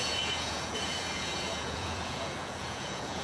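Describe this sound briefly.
Loaded CSX coal cars of a freight train rolling away on a curve: a steady rumble of steel wheels on rail, with faint high wheel squeal.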